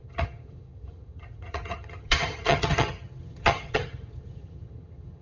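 Metal spaghetti server clinking and scraping against a stainless steel colander as cooked spaghetti is lifted out, in scattered knocks that bunch into a clatter about halfway through and again a second later.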